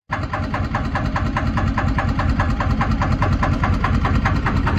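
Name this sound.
diesel engine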